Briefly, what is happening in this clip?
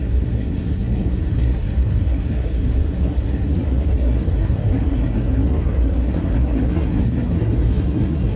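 Union Pacific freight train's cars rolling past, a steady, even rumble of steel wheels on the rails that is heaviest in the low end and never lets up.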